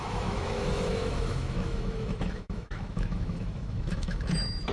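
A car driving past on the street, with a steady rush of tyre and road noise and a low engine hum. A short sharp clatter about four and a half seconds in.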